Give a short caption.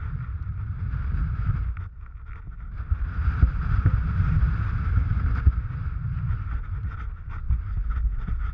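Wind buffeting the camera microphone during a downhill ski run, with skis hissing and scraping over packed snow.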